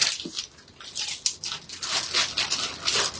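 Packaging and fabric rustling and crinkling in a quick, irregular series of short rustles as a garment is handled and unpacked.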